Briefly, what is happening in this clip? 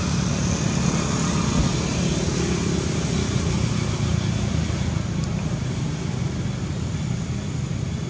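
Steady low rumble and hiss of background traffic noise.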